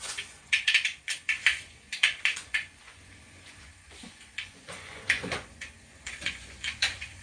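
Mustard seeds spooned into hot coconut oil in an aluminium uruli and starting to crackle and pop, with short sharp pops that come thicker near the end.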